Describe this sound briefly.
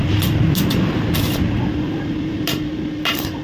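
Pieces of 1-inch square steel pipe clinking and knocking against each other as they are handled and fitted together, in many short sharp strikes over a steady electrical hum.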